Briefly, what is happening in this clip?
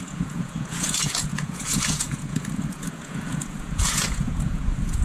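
Kindling fire of paper and thin wood sticks crackling in a charcoal hearth, with scattered sharp pops and clicks over a low steady rumble.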